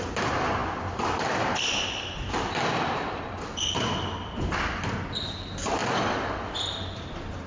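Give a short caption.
Squash rally.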